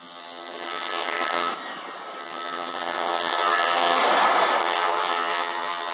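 Jet engines of an Airbus A320-family airliner on final approach with gear down, passing overhead. Their rushing noise with a steady high whine grows louder and peaks about four seconds in.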